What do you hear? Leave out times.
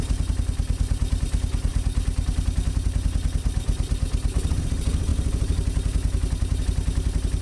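Suzuki Raider 150's single-cylinder four-stroke engine running on a newly fitted OKO 28 mm carburettor, being tested. It idles steadily.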